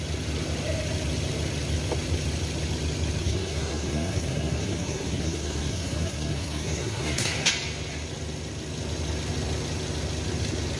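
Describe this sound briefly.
Toyota Yaris engine idling steadily with its new ignition coil, running smoothly with the misfire cured.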